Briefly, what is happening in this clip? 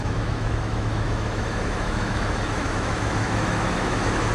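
Steady road traffic on a city street: cars and buses running past with tyre and engine noise.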